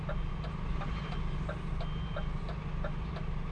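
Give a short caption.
A truck's reversing alarm sounds a steady series of short high beeps as the truck backs up, over the steady hum of its running engine.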